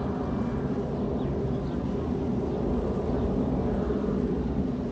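Distant jet airliner climbing after takeoff: a steady, low engine rumble that holds level.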